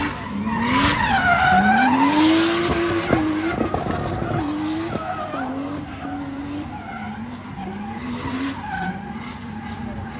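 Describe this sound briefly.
Drift car's engine revving hard, its pitch climbing and dropping again and again as the throttle is worked, with tyres squealing as the car slides sideways through the corners.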